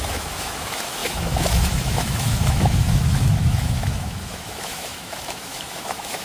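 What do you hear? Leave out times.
Heavy rain falling on a flooded street, a steady hiss of rain and water with scattered drop ticks.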